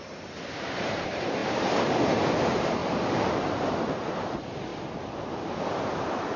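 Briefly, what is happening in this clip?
Ocean surf breaking on a sandy beach.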